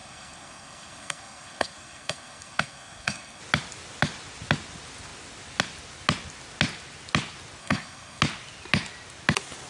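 Wooden stakes being hammered into the ground with a metal tool: sharp knocks about two a second, in two runs of about eight strikes with a pause of about a second between them, the second run louder.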